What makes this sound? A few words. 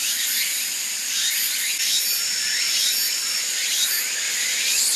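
insects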